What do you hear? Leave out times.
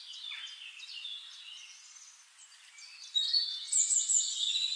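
Small songbirds singing: rapid high-pitched trills and chirps come in several loud bursts, with quieter twittering between them.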